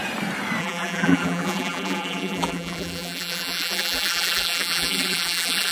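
A power tool's motor whine falls steadily as it winds down after switch-off, over a steady high hiss that continues after it has faded.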